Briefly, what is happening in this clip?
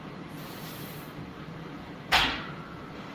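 Barbell set down on a power rack's safety pins between rack-pull reps.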